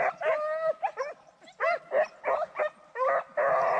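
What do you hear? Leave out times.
A pack of beagles barking and baying, many voices overlapping in a continuous chorus, typical of hounds running a rabbit's track.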